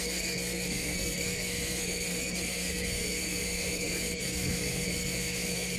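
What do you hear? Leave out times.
Steady rushing noise with a constant hum and thin whine beneath it, unchanging throughout: the ambient audio feed of an outdoor ranch webcam.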